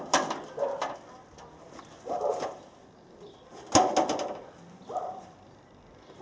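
Aluminium stepladder clanking as it is handled on the ground: a pair of sharp metallic knocks near the start and a louder single one about three and a half seconds in. A bird calls several times in between.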